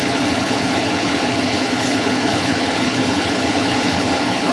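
A steady mechanical hum that holds even throughout, with a constant low drone under it.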